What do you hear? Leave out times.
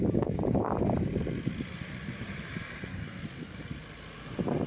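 Gusting wind rumbling on the microphone, over four-wheel-drive engines working hard during a snatch-strap recovery of a Nissan X-Trail stuck in soft sand.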